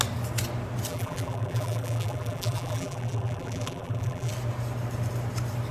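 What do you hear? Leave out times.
Small scissors snipping through paper in many short, irregular cuts as a paper figure is cut out around its limbs, over a steady low hum.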